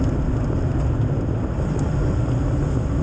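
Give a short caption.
Steady, loud wind rush over a bicycle-mounted action camera's microphone, riding in a road-race pack at around 25–29 mph.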